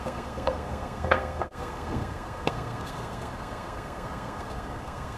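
A few faint clicks and taps of hands working on metal bolts and fittings, over a low steady background hum.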